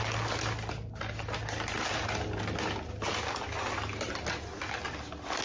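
Brown paper shopping bag crinkling and rustling as hands rummage inside it, in irregular crackles that are loudest about one and a half seconds in and again near the end.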